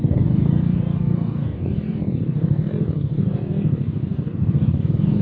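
Small Honda single-cylinder motorcycle engine in a homemade minivan, revving under load as the van climbs a dirt track; the engine note rises and falls several times.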